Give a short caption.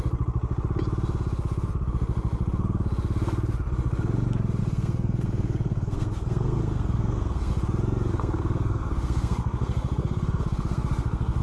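Bajaj Dominar 400's single-cylinder engine running with a steady, even beat as the motorcycle crawls over rough dirt and rock.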